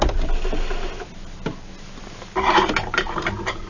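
Janome electric sewing machine running briefly as it finishes stitching a patchwork seam, stopping about a second in. A couple of seconds later comes a short clatter and rustle as the sewn fabric block is handled and pulled from under the presser foot.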